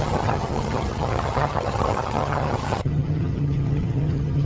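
Wind and water rushing past a small boat under way. About three seconds in it cuts abruptly to a steady, deeper drone from the boat's engine, with the wake churning.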